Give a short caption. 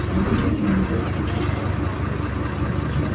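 Güleryüz Cobra GD-272 city bus running with a steady low engine and road drone.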